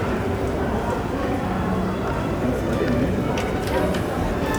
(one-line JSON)
{"title": "Skindergade, København, Denmark - Workers in side street", "date": "2017-07-22 12:27:00", "description": "Workers packing up a scaffold. Street violin band in the background from nearby shopping street. Pedestrians and cyclists. Swift calls. At the beginning, there are sounds from a commercial demonstration\nOuvriers rangeant un échauffaudage. Groupe de rue (violon) de la rue commercante voisine. Piétons et cyclistes. Cris de martinets. Au début, on peut entendre une manifestation à but commercial", "latitude": "55.68", "longitude": "12.58", "altitude": "6", "timezone": "Europe/Copenhagen"}